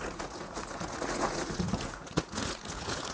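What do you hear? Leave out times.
Thin plastic carrier bag rustling and crinkling as hands rummage through it and pull out plastic sweet packets.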